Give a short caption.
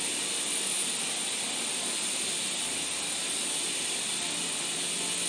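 Canister vacuum cleaner running steadily, its brush nozzle being drawn over a Briard's long coat.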